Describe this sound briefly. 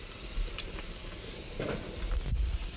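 Burgers, steaks and chicken sizzling on a gas grill's grates, a steady hiss.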